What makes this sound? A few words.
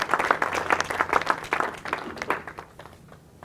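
applause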